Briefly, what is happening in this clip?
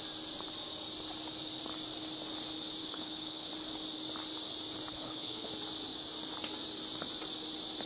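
A chorus of cicadas buzzing loudly and steadily, with a steady low hum underneath.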